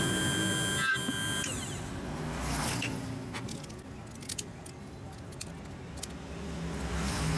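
Key-cutting machine's spindle motor whining steadily as it mills a duplicate dimple key, then shutting off suddenly about a second in. After that come scattered light metallic clicks and taps as the key and clamp are handled.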